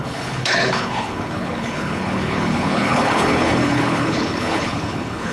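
A motor vehicle passing, its engine noise swelling to a peak mid-way and then fading, with a sharp click just under half a second in.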